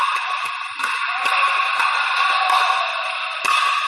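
Pickleball paddles hitting the plastic ball: sharp pops about once a second, the loudest near the end, each ringing out in a large echoing hall.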